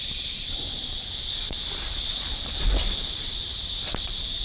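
Steady high-pitched insect chorus, like crickets. Two sharp clicks, about one and a half seconds in and near the end, and a soft thud near the middle.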